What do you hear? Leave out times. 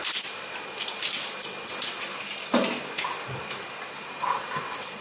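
Kitchen knife working on garlic cloves: scattered small clicks and scrapes of the blade against the cloves and a plastic cutting board, with light knocks and clinks.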